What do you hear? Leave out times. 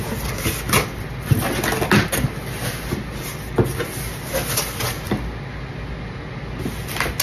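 Cardboard shipping box being opened by hand: scattered knocks, scrapes and rustling of cardboard as the flaps are worked open.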